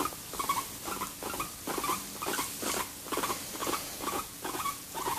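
Guinea pig making faint, rhythmic contented sounds while being stroked, a short pulse about three times a second.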